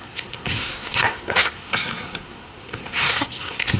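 Paper and sticker sheets being handled, a few short rustles and snips in the first two seconds, then a longer scrape about three seconds in as the spiral planner is turned on the table.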